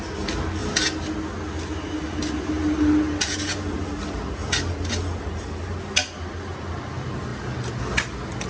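Kitchen clatter: metal pots and utensils clinking and knocking now and then over a steady low hum.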